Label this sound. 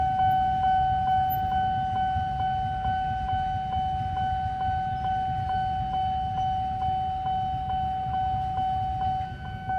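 level crossing alarm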